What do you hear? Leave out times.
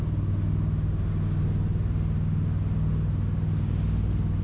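A motorboat's twin engines running steadily under way, a constant low drone, with wind and water rushing past the hull.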